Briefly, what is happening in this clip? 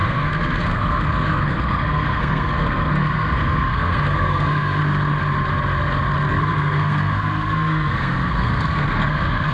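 Pro truck's race engine running hard under racing load, heard from inside the cab.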